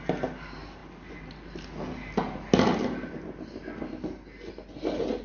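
Eating with the fingers: grilled tilapia and plantain picked from a foil tray and chewed close to the microphone, with a sharp, louder noise about two and a half seconds in.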